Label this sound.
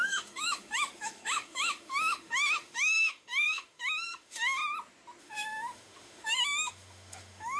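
puppy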